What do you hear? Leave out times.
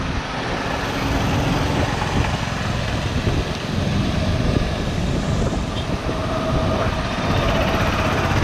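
Wind rushing and buffeting over the microphone of a camera moving along on a bicycle, mixed with road noise.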